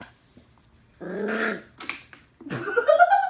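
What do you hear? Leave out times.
Scottish terrier puppy growling in play.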